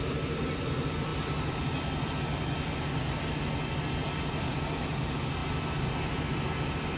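Fire engine running steadily under load, driving its water pump, with a constant low hum under the even hiss of water jets spraying from hoses and a ladder-mounted nozzle.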